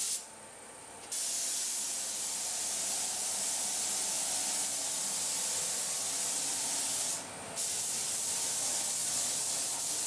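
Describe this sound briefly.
Compressed-air paint spray gun hissing steadily as it sprays paint onto a car's bodywork. The hiss breaks off briefly several times.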